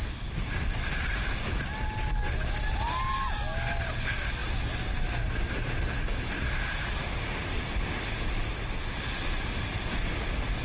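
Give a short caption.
Wind buffeting the microphone over the rush of water and the steady running of a rigid inflatable motorboat speeding across choppy river water.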